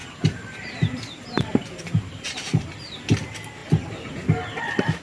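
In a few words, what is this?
chicken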